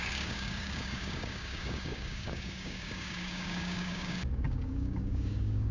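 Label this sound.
truck engine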